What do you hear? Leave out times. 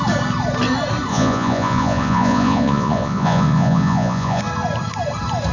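A vehicle siren yelping without a break.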